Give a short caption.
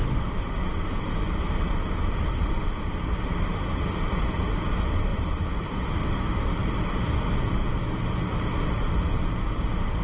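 Steady low road rumble heard from inside the cabin of a moving car.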